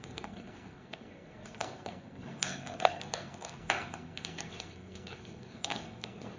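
Irregular light clicks and taps of hands handling wiring connectors and foam padding inside an electric scooter's deck compartment, with a few sharper clicks around two and a half to three and a half seconds in.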